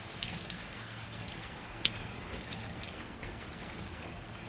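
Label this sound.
water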